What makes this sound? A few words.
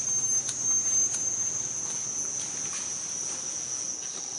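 insects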